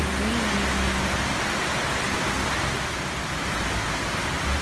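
Steady hiss of falling rain. A low engine hum of passing traffic sits underneath during the first second and a half and again near the end.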